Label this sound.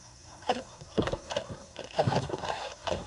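boat paddle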